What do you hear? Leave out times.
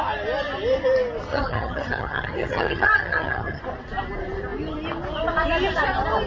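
Overlapping chatter of several people's voices, talking and calling out across the field.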